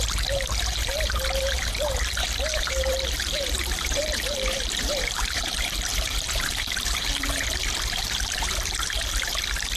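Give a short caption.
Stream water pouring over a low weir: a steady, unbroken rush and splash of falling water.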